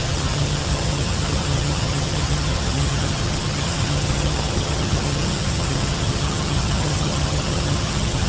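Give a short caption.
Wind of a snowstorm blowing steadily, a constant rushing hiss over a deep rumble that swells and dips, heard on an old, noisy television soundtrack.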